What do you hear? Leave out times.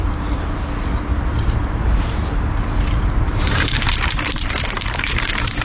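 Loop Colors aerosol spray paint can hissing in many short bursts as lines are sprayed.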